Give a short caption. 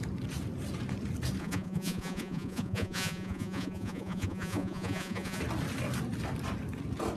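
Crumpled newspaper crinkling and rustling as hands shape it and press it onto a taped paper form, with many scattered sharp crackles over a steady low room hum.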